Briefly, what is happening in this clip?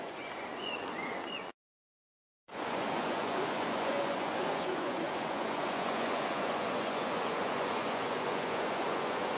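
Floodwater rushing over a weir and around a stone bridge pier, a loud, steady rush of water.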